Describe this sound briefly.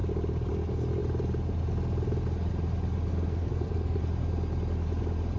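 Cessna 172's piston engine running at low taxi power, heard from inside the cockpit as the aircraft taxis, propeller turning.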